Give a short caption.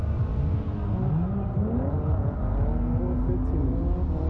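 Several car engines running and revving at once, their pitch rising and falling in overlapping sweeps, over a steady low rumble.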